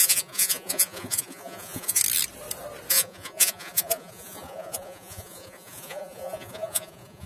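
Socket ratchet clicking in short, irregular runs as an ignition coil's bolt is tightened gently, with a louder run of clicks near the end.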